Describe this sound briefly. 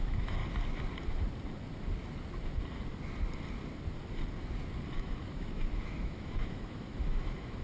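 Wind buffeting the microphone outdoors: an uneven low rumble that rises and falls in gusts, over a steady haze of outdoor noise.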